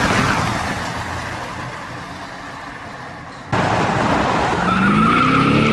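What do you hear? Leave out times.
A car speeding up, its engine rising in pitch and its tyres squealing.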